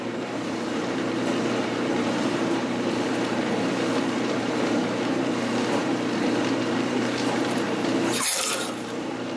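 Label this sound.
metal lathe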